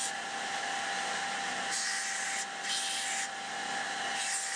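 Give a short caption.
Belt grinder running steadily with a constant hum. A padauk-wood knife handle is pressed against the moving sanding belt again and again, each pass adding a hissing rasp.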